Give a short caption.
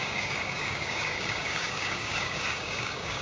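Steady hiss of wind and water at a riverbank, with a faint steady high drone.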